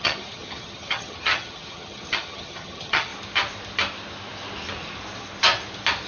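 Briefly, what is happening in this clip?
Blade of a Victorinox Swiss Army knife drawn across a whetstone in hand sharpening: about a dozen short, sharp scrapes at irregular intervals.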